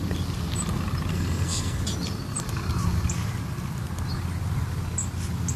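Steady low rumble on a phone microphone, with a few faint, very high, short bird chirps and light rustling clicks.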